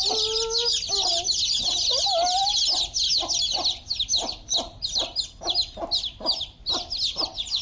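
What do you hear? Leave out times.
A crowd of baby chicks peeping nonstop in a dense, shrill chorus.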